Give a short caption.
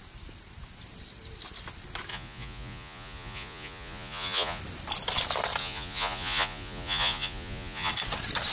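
Steady high-pitched drone of cicadas.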